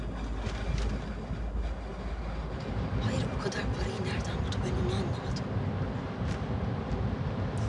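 Steady low rumble of a car driving, heard from inside the cabin, with a change in the rumble about three seconds in.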